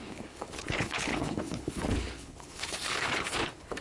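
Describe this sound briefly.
Pages of a large old printed book being turned and handled: paper rustling in a few sweeps.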